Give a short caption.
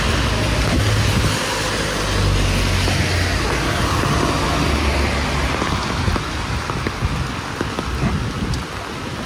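A car drives past on a rain-soaked street.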